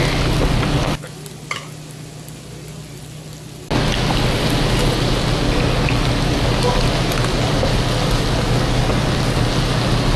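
Thin-sliced pork belly (daepae samgyeopsal) sizzling steadily on a cast-iron lid grill plate, with a few light clicks of chopsticks. The sizzle drops away sharply about a second in and returns about three and a half seconds in.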